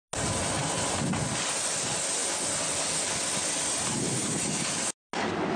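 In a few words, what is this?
spray gun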